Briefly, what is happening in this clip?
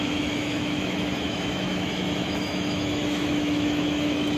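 Steady drone of cement-plant machinery.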